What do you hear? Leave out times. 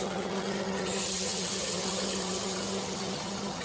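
A diesel passenger train moving slowly through the station.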